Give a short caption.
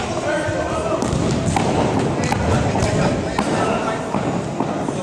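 Indistinct chatter of several people echoing in a large gymnasium.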